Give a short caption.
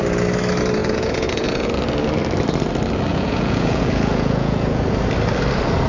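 A procession of Lambretta and Vespa scooters riding slowly past one after another, their small engines running steadily.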